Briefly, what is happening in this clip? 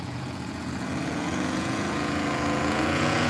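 Off-road truck's engine revving hard under heavy load as it ploughs through deep mud.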